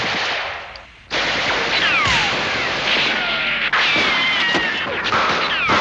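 Film soundtrack gunfight: dense rifle and machine-gun fire with several short falling whines through it. The firing dies down briefly about half a second in, then cuts back in abruptly.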